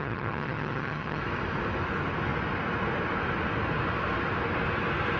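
Boeing 737-800's CFM56-7B jet engines running at taxi idle: a steady jet rumble and hiss that grows slowly louder as the airliner taxis toward the listener.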